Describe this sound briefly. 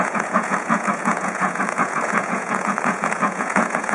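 Steam locomotive working a train away from the station, its exhaust chuffing in a fast, continuous rhythm.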